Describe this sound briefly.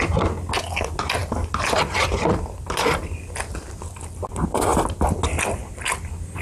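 Close-miked biting and chewing of spicy glazed fried chicken: irregular sharp crunches.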